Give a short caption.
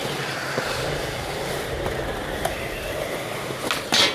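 Skateboard wheels rolling on smooth concrete, with sharp clacks of the board hitting the ground.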